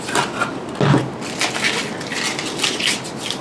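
Tape being peeled off a laser-cut MDF model while the wooden model is handled, a run of light rustles and small clicks with one sharper knock about half a second in.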